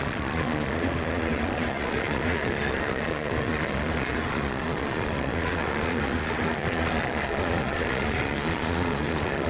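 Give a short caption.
Double-stack container freight train rolling steadily past: a continuous rumble and rattle of intermodal well cars, with the wheels clacking over the rail joints.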